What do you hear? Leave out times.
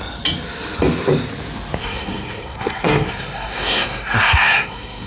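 Cola poured from a plastic bottle into a glass, fizzing, with a few sharp knocks of the glass and bottle being set down on the table.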